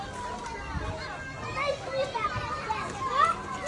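Preschool children playing, many high voices calling and chattering over one another.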